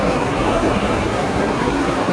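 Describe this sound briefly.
Steady, even rush of river water pouring over a dam's falls.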